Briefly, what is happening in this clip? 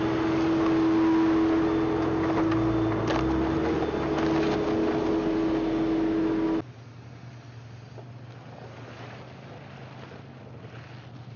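Jeep 4x4s driving slowly on an off-road trail, their engines running steadily at low speed.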